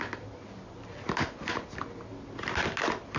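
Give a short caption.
Small cardboard cosmetics box being handled and closed, with its flaps tucked shut: a string of light, irregular clicks, taps and scrapes of cardboard.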